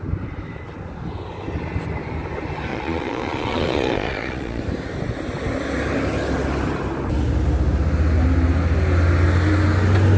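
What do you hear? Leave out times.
Vehicle engine and road noise.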